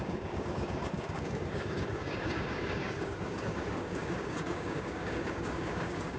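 Railroad motorcar running along the track: its engine's rapid, even exhaust beat with the wheels clacking over the rail joints.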